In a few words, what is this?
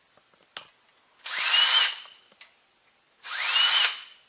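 power drill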